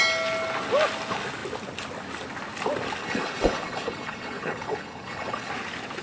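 Water splashing and sloshing as people wade through a shallow river, over a steady rush of flowing water.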